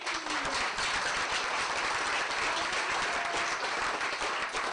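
Audience applauding, a loud, dense clatter of many hands clapping.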